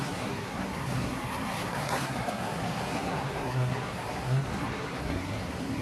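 Steady street traffic hum with wind on the microphone, swelling briefly a few times.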